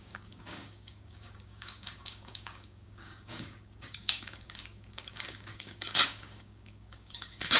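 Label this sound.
card pack wrapper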